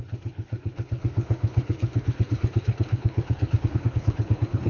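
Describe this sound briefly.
A vehicle's engine running with an even, rapid low throb, heard from on board the vehicle.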